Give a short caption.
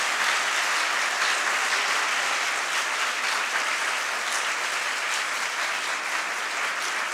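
A large lecture-hall audience applauding steadily.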